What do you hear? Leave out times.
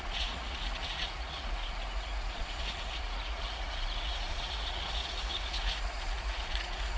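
Steady road and wind noise of a car driving downhill at speed, with a strong low rumble.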